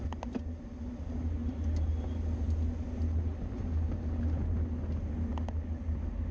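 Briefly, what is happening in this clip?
Steady low wind and road rumble picked up by a camera riding on a racing bicycle, with a few sharp clicks scattered through it.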